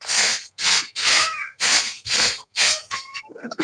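Hand broom of long thin stiff stalks sweeping dust off an unpaved earthen courtyard floor: about seven quick swishing strokes, nearly two a second.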